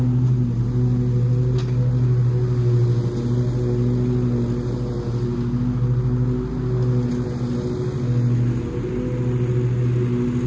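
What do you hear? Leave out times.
Cub Cadet zero-turn mower running steadily while mowing, a constant engine hum.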